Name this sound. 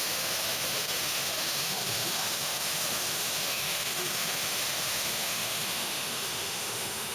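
stream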